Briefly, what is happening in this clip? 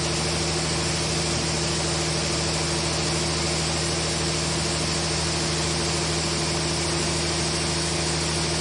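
Large band sawmill running steadily, its motor humming and its blade sawing a slab off a trembesi (rain tree) log.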